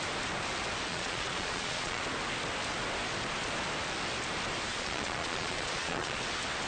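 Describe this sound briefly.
Loud, steady static hiss like white noise, evenly spread from low to very high pitches, with no other sound heard through it.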